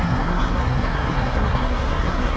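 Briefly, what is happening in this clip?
Parked semi trucks' diesel engines idling in a steady rumble.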